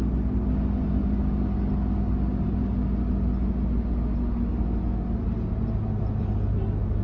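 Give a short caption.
Cabin sound of a 2005 Mercedes-Benz OH1728 bus under way: a steady engine drone and road rumble.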